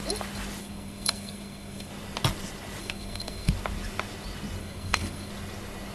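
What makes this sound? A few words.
collar bell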